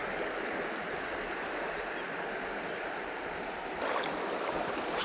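Steady rush of a fast-flowing river current. About four seconds in, the water sound turns louder and brighter, with a few light clicks and low thumps near the end.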